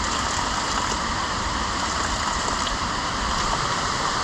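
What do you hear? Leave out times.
Spring water running steadily out of a rock face: a constant, even rush of water with no breaks.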